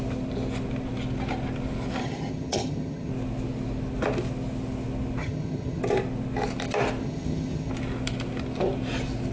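A wooden box being handled, its lid opened and shut, giving a few short light knocks and clicks, the loudest about six and a half seconds in. A steady low hum runs underneath.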